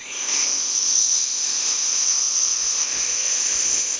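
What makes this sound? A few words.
air pump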